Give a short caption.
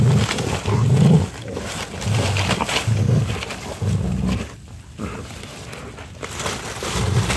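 Rottweilers playing over a stick, making low play growls in short repeated bursts. Twigs and brush crack and rustle as they chew and tug at the branches.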